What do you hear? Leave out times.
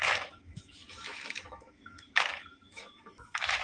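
Handfuls of cut broad bean pieces dropped into a nonstick pan: three short rustling clatters with small clicks of pieces landing between them.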